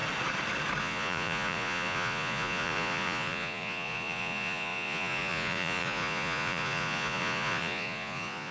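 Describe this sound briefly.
Handheld gas torch burning steadily with a hissing flame, played on a copper cable lug to heat it and flow solder into the crimped joint.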